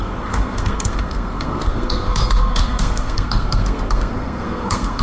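Typing on a computer keyboard: a run of irregularly spaced key clicks as a short text label is typed in.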